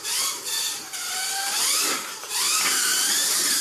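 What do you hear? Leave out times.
Kyosho Mini-Z radio-controlled car's small electric motor and gears whining. The pitch rises with each burst of throttle and falls back for the corners, over and over.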